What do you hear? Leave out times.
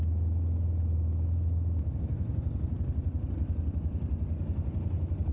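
ATV engine running steadily at trail speed, a continuous low drone.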